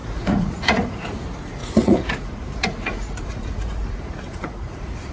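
A few scattered metallic clicks and knocks, the loudest about two seconds in, as a long steel pry bar levers the bus's Detroit Diesel engine along its wooden cradle.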